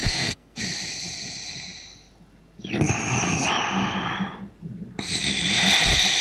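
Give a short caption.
A sleeping person snoring, heard through a Skype call.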